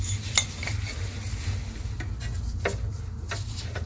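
Metal clicks and clinks of a pair of vice grips (locking pliers) being handled and brought onto the steel rear lower control arm by the ball joint. About four sharp, separate clicks spread over a few seconds.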